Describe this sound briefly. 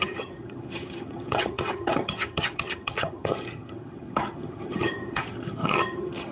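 A rice paddle knocking and scraping against the nonstick inner pot of a rice cooker: an irregular run of sharp clicks and taps.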